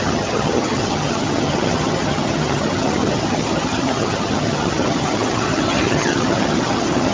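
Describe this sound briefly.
Waterfall pouring into a pool, a steady rushing noise.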